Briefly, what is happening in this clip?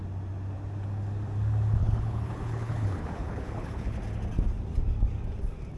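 A motor vehicle passing.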